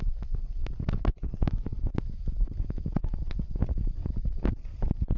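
Stylus tapping and scraping on a tablet screen during handwriting: a fast, irregular run of loud clicks and knocks with a low rumble underneath.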